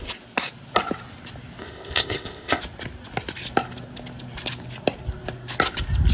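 Pickleball rally: paddles hitting the hollow plastic ball in about seven sharp pops, roughly one a second, with fainter ticks between them. A low rumble comes in near the end.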